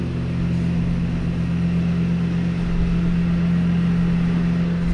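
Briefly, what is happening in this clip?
A steady low machine hum, such as a fan or appliance motor in the room, with a few short clicks or taps.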